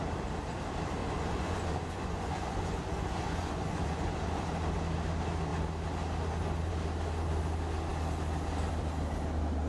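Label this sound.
train horn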